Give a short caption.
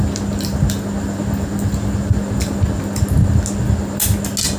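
Close-up sounds of eating biryani by hand: chewing with wet mouth clicks, and fingers gathering rice on a plate, over a steady fan hum.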